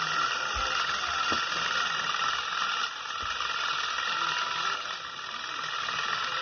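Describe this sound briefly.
Motorized toy Thomas train whirring steadily as its small battery motor and gears drive it along plastic track.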